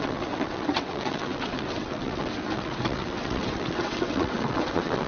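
Heavy rain falling on the van's roof and windows, heard from inside: a dense, steady patter of separate drop hits.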